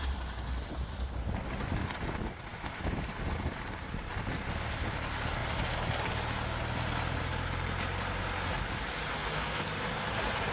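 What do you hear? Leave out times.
Vehicle engine running steadily, heard from underneath the vehicle.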